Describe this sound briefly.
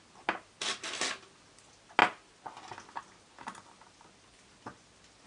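Bicycle-spoke wire pot stands clicking and scraping against a small metal can stove as they are slotted into its holes: a series of light, irregular metallic clicks with a few brief scrapes.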